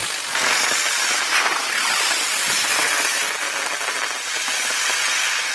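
Crackling-star effect of an Xplode Crackling Bird firework: a dense, steady crackle of countless tiny rapid pops.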